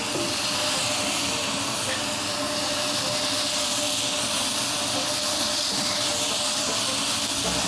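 Pineapple slices sizzling steadily on a hot, oiled cast-iron grill pan as they are laid down one after another.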